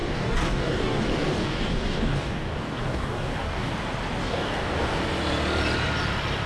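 City street ambience: steady traffic noise, with a short sharp knock about half a second in.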